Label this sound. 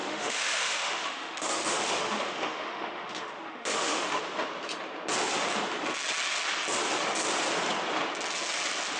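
fireworks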